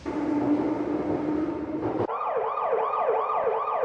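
A hiss with a steady hum, then about two seconds in an emergency-vehicle siren starts, wailing up and down quickly, about three times a second.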